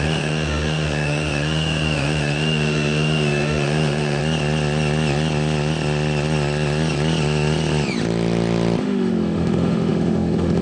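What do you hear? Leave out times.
Small petrol engine of a Ching Yee CY80 5 HP mini rotary tiller running steadily under load as its six rotary tilling blades churn orchard soil.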